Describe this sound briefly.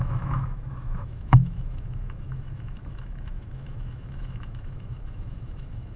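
Bicycle riding over a loose gravel trail, heard from a helmet-mounted camera: wind rumbling on the microphone, with tyres crunching and the bike rattling over stones.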